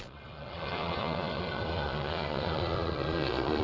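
Jet airliner taking off and climbing, a steady engine roar that builds over the first second.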